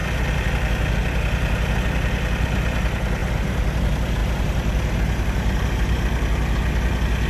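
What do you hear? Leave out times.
Semi-truck diesel engine idling steadily with a deep, even hum.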